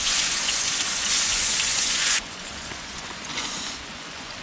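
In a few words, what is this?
frying food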